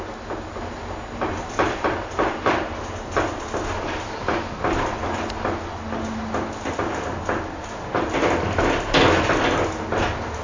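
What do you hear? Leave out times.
Funicular car running up its inclined track, heard from inside: a steady low hum under irregular clicks, knocks and rattles.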